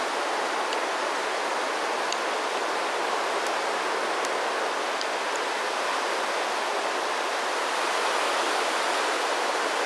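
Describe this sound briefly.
Ocean surf breaking on a beach: a steady rushing wash with no single wave standing out.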